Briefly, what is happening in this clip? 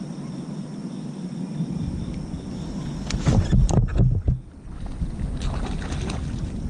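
Steady low wash of water and wind noise around a fishing kayak, with a thin steady high tone.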